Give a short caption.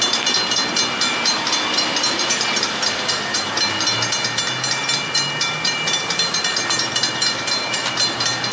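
Railroad grade-crossing warning bells ringing rapidly while the crossing gates come down.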